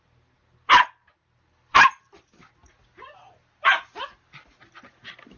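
Husky puppy barking: three sharp barks about a second apart, with softer yips between and after them.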